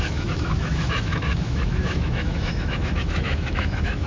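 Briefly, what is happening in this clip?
A young Olde Boston Bulldogge panting hard with its mouth open, quick even breaths one after another, a sign of the dog being out of breath from play.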